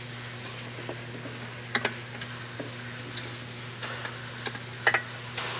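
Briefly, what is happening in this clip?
Scattered light clicks and knocks as a Honda Trail 70's fuel tank and its rubber hoses are worked down into the frame.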